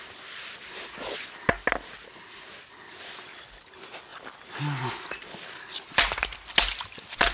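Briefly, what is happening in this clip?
A steel hammer striking a large rock nodule to crack it open in search of fossils.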